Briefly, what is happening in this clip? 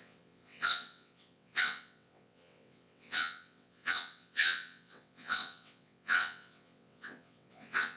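French bulldog puppy yapping in short, high-pitched barks, about a dozen in all, some single and some in quick pairs, with brief pauses between.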